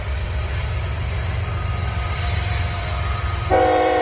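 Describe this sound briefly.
BNSF diesel locomotive sounding its air horn in separate blasts over the steady rumble of the engine and the rolling hopper cars. After a short toot, the horn gives two long blasts, a short one and another long one, the long-long-short-long pattern of the grade-crossing warning.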